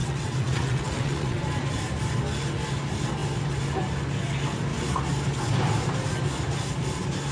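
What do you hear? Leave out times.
Airbus A330-200's jet engines running at idle, a steady low hum with a faint hiss.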